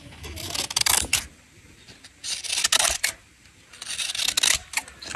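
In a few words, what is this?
scissors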